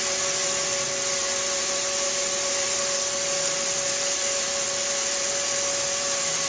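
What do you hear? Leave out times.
CNC stone router's spindle driving a diamond polishing wheel along a countertop edge under water spray: a steady machine whine with several fixed tones over a strong, even hiss.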